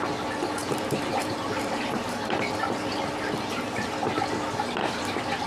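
Hot soldering iron tip working along a rough cut edge of a plastic tackle box lid, melting it smooth. It makes faint crackling and small scattered ticks, with two sharper clicks about two and a half and four and a half seconds in, over a faint steady hum.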